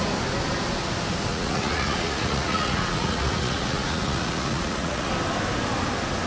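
Steady loud rushing noise of the aquarium hall over the shark tank, like water pouring, with faint voices under it.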